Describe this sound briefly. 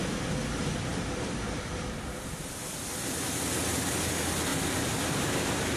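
SEPTA Silverliner electric trains moving through an underground station: a steady rumble of wheels on rail.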